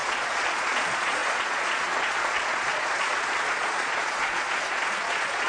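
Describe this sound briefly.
Audience applauding steadily as a live jazz performance ends.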